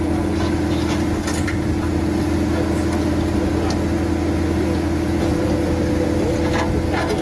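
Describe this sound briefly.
Komatsu SK820 skid steer's diesel engine running steadily under hydraulic load, driving a rotating screening bucket that sifts soil through its mesh drum.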